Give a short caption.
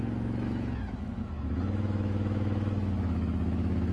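ATV engine running on a trail, its pitch holding steady for long stretches and shifting with the throttle.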